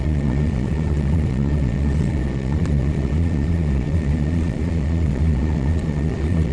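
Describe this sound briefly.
Steady cabin noise inside an Airbus A380-861 on final approach with flaps extended: a constant low rumble of its four Engine Alliance GP7200 engines and the airflow, with a faint steady high whine over it.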